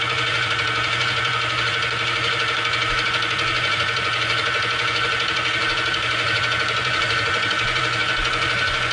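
Milling machine spindle running steadily as a small drill bit bores into the crank's disc to drill a balance hole: a steady machine hum with several held tones and a fast, even flutter.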